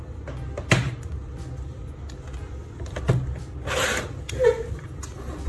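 Tabletop handling noises: two sharp knocks as a soldering iron and its cord are moved, then a short scrape and click as its plug is pushed into a power strip.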